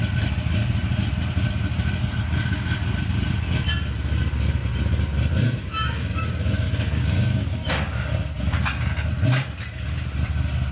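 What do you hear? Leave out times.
Box Chevy Caprice's engine running with a steady, deep rumble as the car is moved off the trailer.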